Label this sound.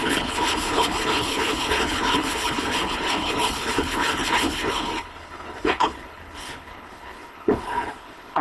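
chisel sharpening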